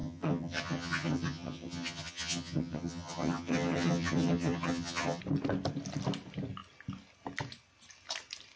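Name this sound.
soap lathering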